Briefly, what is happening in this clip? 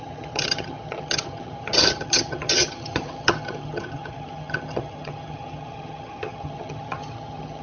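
Socket ratchet clicking in short runs as it turns a 2.5 hex bit to loosen small stand screws.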